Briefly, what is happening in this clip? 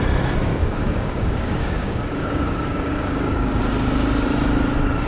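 Sport motorcycle under way.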